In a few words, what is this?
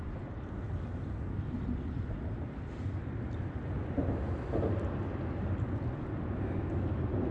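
wind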